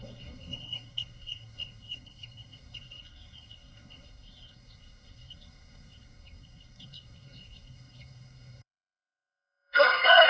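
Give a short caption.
Cornish Cross chicks peeping in quick, faint chirps over a low steady hum.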